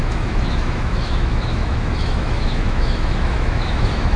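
Steady low rumble and hiss of background noise, with faint short high chirps about twice a second.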